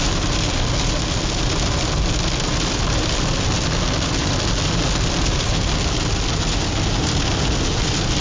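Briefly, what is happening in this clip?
Steady noise inside a Subaru's cabin driving at highway speed in heavy rain: rain hitting the roof and windshield, mixed with tyre noise on the wet road.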